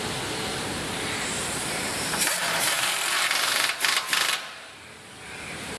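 Pneumatic nut runner tightening the fuel-tank mounting bolt on a motorcycle. It runs for about two seconds starting about two and a half seconds in, then gives a few short bursts as the bolt seats, over steady assembly-line noise. The sound cuts off suddenly near the end.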